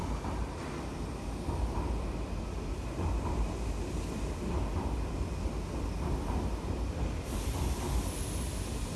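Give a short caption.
Odakyu Romancecar LSE (7000 series) electric train moving off and away along an underground platform.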